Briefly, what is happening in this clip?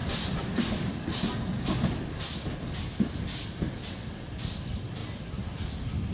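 Ex-GWR 57xx pannier tank steam locomotive moving off. A loud hiss of steam comes first.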